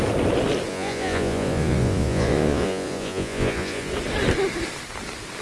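Skis rushing through deep powder snow with wind on a helmet camera's microphone, dying down about halfway through as the skier slows to a stop in the deep snow.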